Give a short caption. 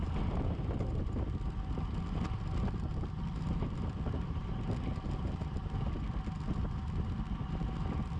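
Steady wind rush and road noise on a bicycle-mounted action camera's microphone while the rider is racing, with a thin steady tone running under it.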